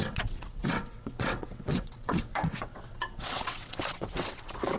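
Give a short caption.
A fabric tractor cover being dragged and bunched up, rustling and crinkling in irregular bursts.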